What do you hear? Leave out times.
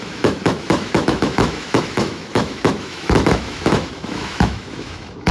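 Aerial firework shells bursting in a display.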